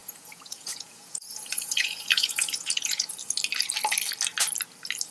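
Whole spices (cumin, pepper, bay leaf, star anise, cloves) crackling in hot oil in a wok: many quick, irregular pops and spits that start about one and a half seconds in.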